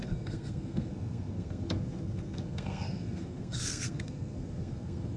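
Steady low rumble under small clicks and a short rustle about three and a half seconds in, from hands handling the washer's plastic valve fittings and hoses; one sharper click about one and a half seconds in.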